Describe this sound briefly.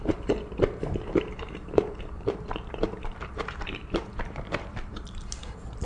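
Close-miked chewing of soft seaweed and gondre greens, with a dense run of small wet clicks and squelches from the mouth.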